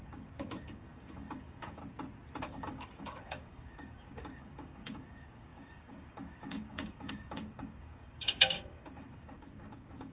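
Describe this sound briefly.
Drill press chuck being worked by hand to fit a half-inch drill bit: scattered light metallic clicks and ticks.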